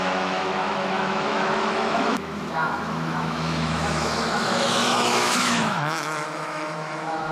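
Car engine running at steady high revs, with a sudden break about two seconds in; near the end the engine note drops in pitch.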